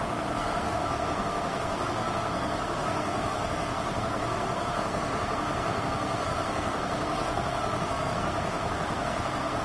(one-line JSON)
{"title": "Flughafenstraße, Lemwerder, Germany - Old marine diesel engine", "date": "2018-01-23 19:59:00", "description": "40-year old marine diesel engine, recorded in engine room at different regimes\nVieux moteur diesel marine", "latitude": "53.16", "longitude": "8.62", "altitude": "2", "timezone": "GMT+1"}